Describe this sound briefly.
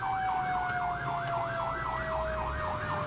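Fire engine sirens heard from inside the cab.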